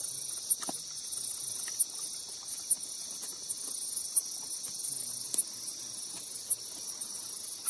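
Steady, high-pitched night chorus of crickets and other insects, with scattered small clicks and knocks through it.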